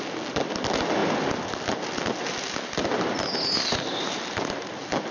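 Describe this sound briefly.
Many fireworks going off at once: a dense, continuous run of crackling and popping bangs from rockets and crackling stars.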